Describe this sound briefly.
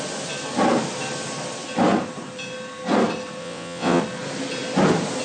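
Durango & Silverton K-36 steam locomotive No. 480 hissing steam while standing.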